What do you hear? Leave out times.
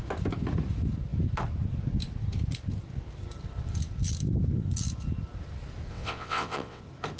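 Scattered metal clicks and clanks of a 10 mm deep socket wrench working loose the mounting nuts of a car's ECU box.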